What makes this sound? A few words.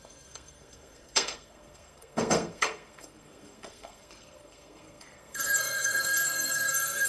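telephone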